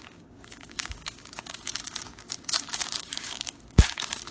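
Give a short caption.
Foil trading-card pack wrapper crinkling and tearing as it is ripped open by hand.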